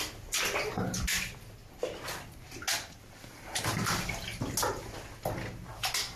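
Footsteps splashing through shallow water, an irregular walking rhythm of sharp sloshes about one or two a second.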